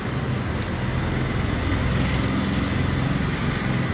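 A motor running steadily somewhere, a low hum with a rumble under it.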